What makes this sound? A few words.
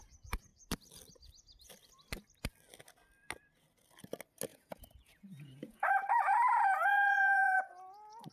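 rooster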